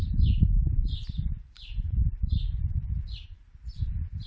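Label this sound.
bird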